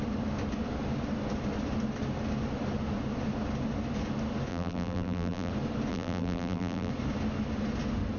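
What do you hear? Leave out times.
ČD class 842 diesel railcar heard from its cab while under way: a steady engine drone with wheel-on-rail rumble.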